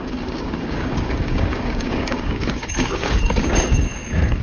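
Mountain bike riding fast down a dirt singletrack: tyres rolling over dirt and leaves, with the bike knocking and rattling over bumps, louder from about three seconds in.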